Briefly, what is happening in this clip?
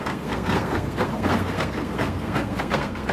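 Kobelco excavator's diesel engine running under load, with repeated knocks, clanks and scraping as the steel bucket pushes a large boulder against rock and soil.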